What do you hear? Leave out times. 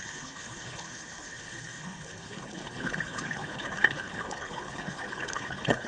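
Scuba breathing through a regulator, heard underwater.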